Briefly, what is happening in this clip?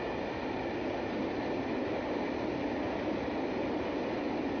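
Class 66 diesel-electric locomotive, with its two-stroke V12 engine, passing close with a loud low engine note.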